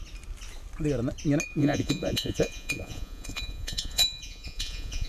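Hanging glass bottles clinking as they are knocked together: a series of sharp clinks, each ringing briefly, the loudest about three and a half seconds in.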